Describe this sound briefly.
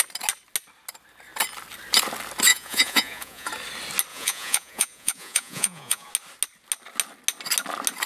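A hammer striking a steel chisel driven into compacted earth.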